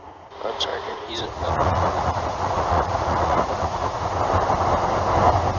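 Steady rushing in-flight noise inside a KC-135 Stratotanker's boom operator pod, with a low hum underneath, coming in about a second in.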